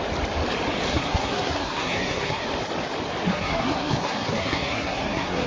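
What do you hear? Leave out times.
Fast river rapids rushing steadily over rocks.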